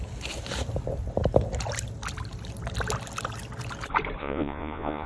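Small splashes and drips of shallow pond water as a chain pickerel is lowered by hand into the water and released, a patter of little sharp splashes thickest in the middle.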